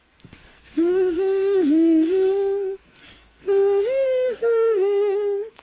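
A voice humming a tune without words, in two smooth phrases of about two seconds each with a short pause between them.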